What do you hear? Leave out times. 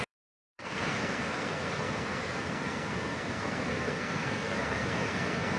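Ocean waves breaking and foamy surf washing up the shore, a steady rushing noise.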